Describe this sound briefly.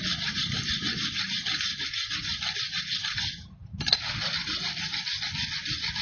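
Steel wire brush scrubbed rapidly back and forth over a fresh arc-welded butt joint, cleaning spatter off the weld bead after the slag has been chipped away.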